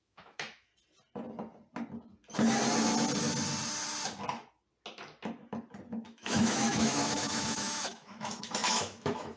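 A power drill runs in two bursts of about two seconds each, steady in pitch, with small handling knocks and clicks before, between and after.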